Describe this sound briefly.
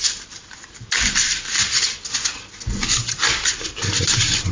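A deck of tarot cards being shuffled by hand.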